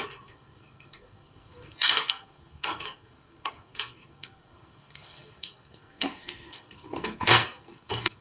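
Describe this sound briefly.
Scattered plastic clicks and knocks from hands and a screwdriver working on the opened plastic case of an HP ScanJet G3110 flatbed scanner. A few sharper knocks stand out.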